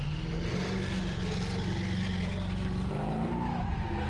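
Engine of a drifting car held at high revs, with the hiss of tyres sliding on tarmac over it; the engine note shifts a little past three seconds in.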